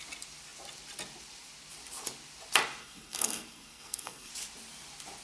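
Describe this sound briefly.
Plastic Lego bricks and minifigures clicking and tapping on a tabletop as they are handled.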